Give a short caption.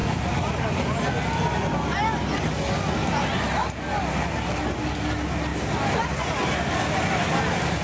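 Classic cars driving slowly past one after another, their engines giving a steady low sound, under the chatter of a crowd of onlookers.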